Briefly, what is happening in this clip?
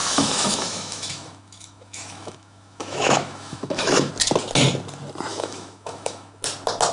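Plastic shrink-wrap being torn and peeled off sealed cardboard trading-card boxes, crinkling and crackling in irregular bursts with a few short pauses.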